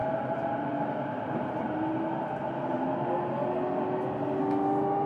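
E233-series electric train motor car heard from inside the car: the VVVF inverter and traction motors whine in several tones that rise slowly in pitch as the train accelerates, over the rumble of the wheels on the rails.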